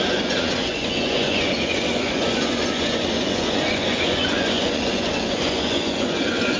Granville, France - port du hérel/tempête
a lot of wind
boats and wires as heolian harp